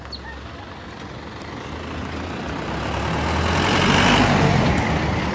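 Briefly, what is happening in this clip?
Pickup truck driving past on a paved road.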